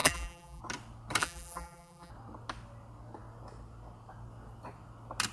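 A few sharp plastic clicks and taps as a small screwdriver and fingers work at a stubborn retaining clip on a Mk7 GTI's dash air vent. A steady low hum runs underneath.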